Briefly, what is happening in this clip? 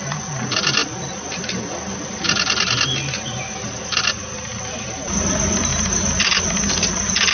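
Steady high-pitched drone of insects.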